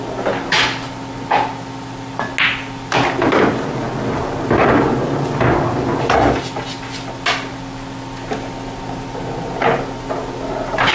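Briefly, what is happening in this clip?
Pool balls on a billiard table: a cue tip striking the cue ball, balls clacking into each other and dropping into pockets, about two dozen sharp knocks at uneven intervals, some in quick clusters. A steady low hum runs underneath.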